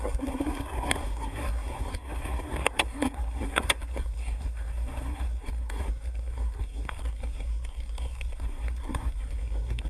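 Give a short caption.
Wind rumbling on a helmet-mounted camera's microphone as a cyclocross bike is ridden fast over rough grass and mud. Frequent clicks and knocks come from the bike jolting over bumps.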